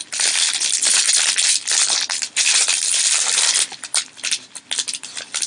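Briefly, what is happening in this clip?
Foil wrapper of a 2011 Panini Totally Certified football card pack crinkling and tearing as it is pulled open by hand.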